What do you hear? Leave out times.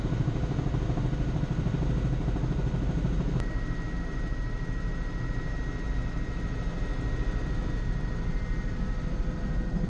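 Helicopter in flight heard from inside the cabin: a loud, steady drone of rotor and engine.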